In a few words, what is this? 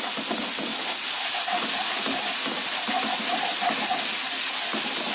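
frying paste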